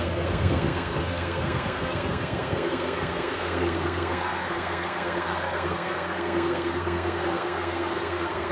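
Steady whirring hiss with a low hum from an electric fan running. It cuts off abruptly just before the end.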